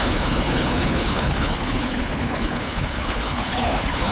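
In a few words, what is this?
cars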